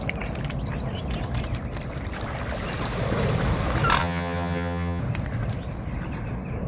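Swans and cygnets paddling and splashing in the water close by, over a steady low rumble. A short, sharper sound stands out about four seconds in.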